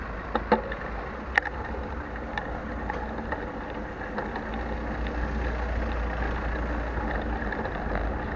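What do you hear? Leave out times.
Riding noise of a bicycle on city streets, picked up by an action camera on the handlebars with no protective housing. Wind buffets the bare microphone in low gusts over a steady rolling rumble.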